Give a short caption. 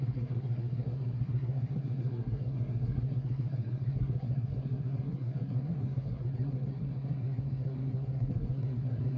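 2007 Whirlpool washing machine running through its permanent press cycle: a steady, unchanging motor hum over a bed of mechanical noise.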